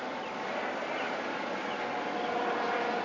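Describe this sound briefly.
Ocean surf breaking and wind buffeting the microphone in a steady rushing hiss.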